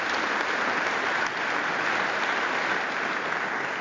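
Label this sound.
applause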